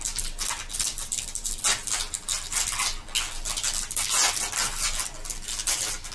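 Pokémon trading cards being handled: card stock and plastic sleeves or foil wrappers rustling, sliding and clicking in the fingers, with a couple of sharper clicks along the way.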